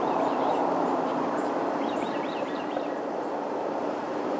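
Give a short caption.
Aircraft passing overhead, a loud, steady engine noise.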